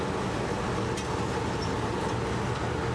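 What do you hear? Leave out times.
Steady roadside traffic noise, a continuous rumble of passing vehicles, with a few sharp clicks.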